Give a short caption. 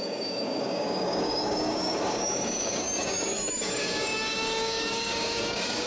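Homemade turbine jet engine spun up by a handheld electric starter motor.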